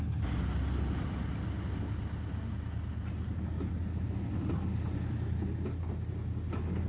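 A train running along the rails: a steady low rumble with a few sharp rail clicks.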